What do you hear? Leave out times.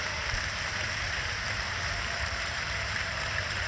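Large concert-hall audience applauding steadily and at length, demanding an encore, on a 1953 broadcast recording with a steady low hum underneath.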